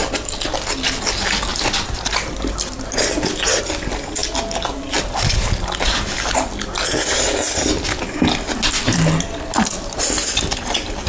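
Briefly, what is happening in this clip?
Two people eating noodles with forks from foil plates: slurping and chewing in irregular bursts, with forks clicking and scraping on the foil.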